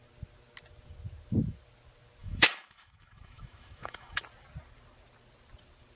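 A single gunshot about two and a half seconds in from a Rossi single-shot 12-gauge shotgun firing a pistol-calibre cartridge through a Short Lane chamber adapter, preceded by a dull thump. About a second and a half later, two sharp metallic clicks as the action is broken open.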